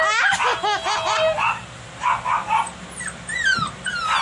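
Dog whining and yipping: a long held whine with quick yelps over it in the first second and a half, then a run of high, quickly falling whimpers near the end.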